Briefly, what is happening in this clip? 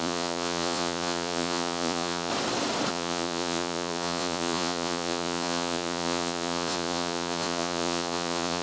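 Steady rush of water tumbling over the rocks of a stream, an even hiss with no breaks.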